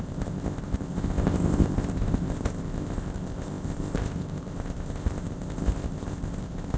Spring Garden St, Philadelphia, PA, USA - USA Luggage Bag Drag #5
Recorded as part of the 'Put The Needle On The Record' project by Laurence Colbert in 2019.